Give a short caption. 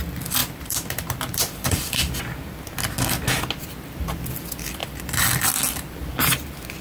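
Short susukkang craft-stick pieces being picked up and pressed one by one onto taped paper: scattered light taps, clicks and paper rustles at irregular intervals.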